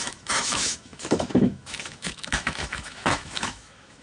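Packing tape torn off a cardboard shipping box, starting with a long rip, followed by scraping and crinkling as the cardboard flaps are pulled open.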